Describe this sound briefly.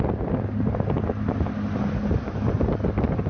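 A car driving, heard from inside the cabin: the engine and road noise make a steady low hum.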